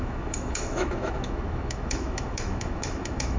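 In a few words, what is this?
chronograph button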